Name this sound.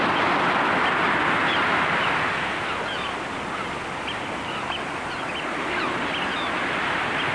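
surf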